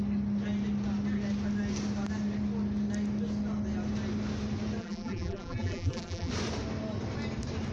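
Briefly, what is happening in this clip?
A bus heard from inside its cabin while it drives: a steady low engine drone over road noise, climbing slowly in pitch as the bus gathers speed, with light interior rattles.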